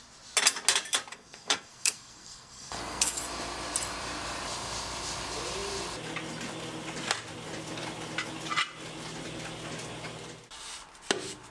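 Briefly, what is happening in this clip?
Metal clinking, knocking and scraping as a steel rod works on cast-iron fish-shaped bungeoppang molds.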